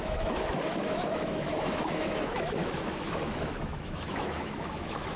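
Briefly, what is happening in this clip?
Electric motor of a Pro Boat Blackjack 42 remote-control catamaran whining out on the lake, its pitch rising and falling as the throttle changes.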